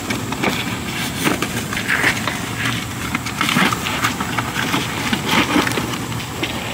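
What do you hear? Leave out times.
Handling noise from unpacking an Ooni Fyra pizza oven: light taps, clicks and rustles as hands work the oven's metal body in its moulded pulp packaging tray.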